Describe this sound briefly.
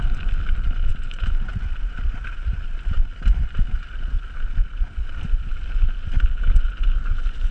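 Mountain bike riding down a dirt forest trail: tyre and suspension rumble with scattered knocks and rattles from roots and rocks, and wind on the microphone. A steady high-pitched buzz runs under it throughout.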